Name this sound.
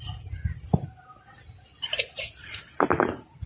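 insect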